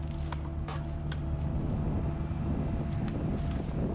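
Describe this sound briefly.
Excavator engine running steadily under load, with a thin steady whine above it, while brush snaps and crackles as it is grabbed and crushed.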